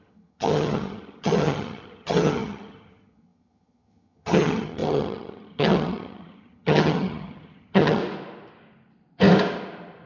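About a dozen heavy hammer blows on a steel bumper bracket, roughly one a second with a short pause partway through, each ringing out briefly.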